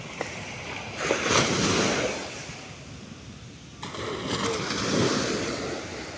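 Small surf breaking and washing up a sandy beach in two surges, one starting about half a second in and another about three and a half seconds in, each fading as the wash spreads over the sand.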